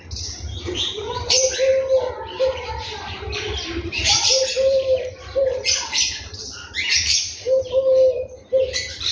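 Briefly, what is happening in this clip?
House sparrows chirping over and over in quick, bright notes.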